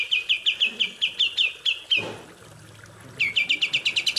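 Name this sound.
songbird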